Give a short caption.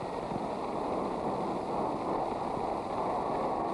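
Steady noise of a ballpark crowd on an old newsreel soundtrack, an even roar with no single cheer or crack standing out.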